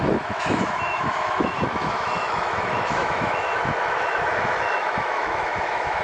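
Sound unit of a Tamiya 1/14 RC tractor truck sounding its reversing beeper as the truck backs up: about seven short beeps at one pitch, evenly spaced a little over half a second apart, starting about half a second in and stopping about four and a half seconds in. Under them runs the truck's steady engine sound.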